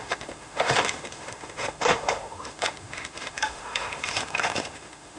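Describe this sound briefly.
Hands working over a metal rifle scope at a workbench, rubbing a weathering finish onto it: scattered small clicks and taps with short crinkling rustles.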